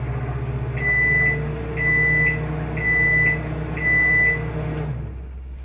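Microwave oven running with a low hum, then beeping four times, about one beep a second, to signal the end of the cooking cycle; the hum cuts off just after the last beep.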